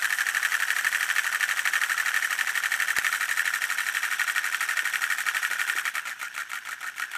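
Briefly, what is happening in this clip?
LEGO Technic V-twin model engine running, its plastic pistons and crank making a fast, even clatter.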